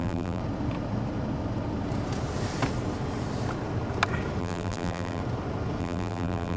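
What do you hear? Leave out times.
A ute's engine running at low speed with road noise, heard from inside the cab as it crawls along a rough dirt track. A few sharp clicks or knocks stand out over the steady running.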